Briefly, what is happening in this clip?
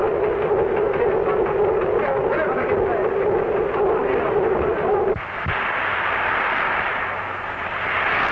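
Ship's engine-room machinery running loud and steady.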